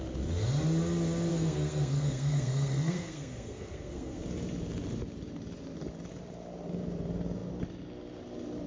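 A small petrol engine revs up sharply about half a second in, runs high for about two and a half seconds, then drops back and keeps running at a lower, steady speed.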